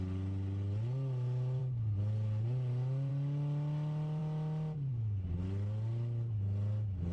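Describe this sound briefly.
Chevrolet Chevette's four-cylinder engine driven hard.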